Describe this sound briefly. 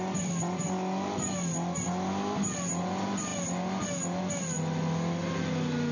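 Off-road 4x4's engine revving up and down under heavy load as the vehicle churns through deep mud.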